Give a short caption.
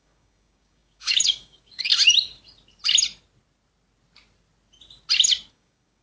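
Female European goldfinch in breeding condition calling.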